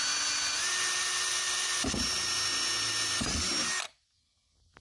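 Power drill boring a 1/4-inch hole through 3/4-inch PVC pipe: the motor whines steadily at speed, with a couple of short knocks as the bit works through, dips in pitch briefly near three and a half seconds, and cuts off about four seconds in. A single click follows near the end.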